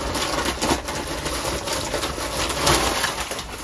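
Plastic shipping packaging being pulled open and handled by hand: a dense run of crinkling and crackling, loudest near the end.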